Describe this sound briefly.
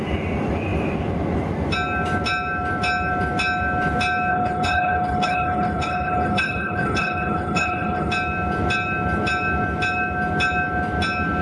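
Diesel locomotive pulling slowly into the station.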